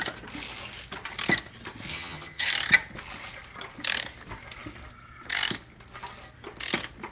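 A socket ratchet turning a Volvo D24T six-cylinder diesel over by hand at the crankshaft, with a short burst of ratchet clicking about every second and a half. The engine is being brought round to top dead centre to check the injection pump timing.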